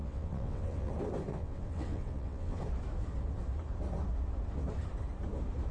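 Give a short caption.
Tokyu 3020 series electric commuter train running along the track, heard from inside the driver's cab: a steady low rumble with irregular clicks as the wheels pass over the rails.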